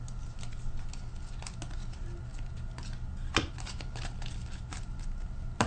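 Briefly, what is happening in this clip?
Foil wrappers of Upper Deck hockey card packs being torn open and crinkled, in several short crackly bursts, between small clicks of cards being handled and set down on a glass tabletop.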